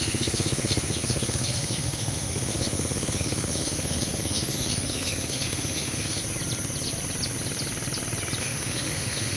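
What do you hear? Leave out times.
Outdoor street ambience.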